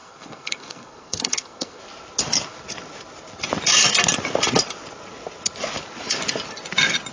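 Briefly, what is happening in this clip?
Irregular light knocks and clinks with several longer rustling passages, as of small objects and gear being handled.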